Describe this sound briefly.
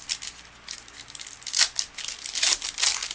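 A foil trading-card pack being torn open by hand and its wrapper crinkled as it is peeled off the cards.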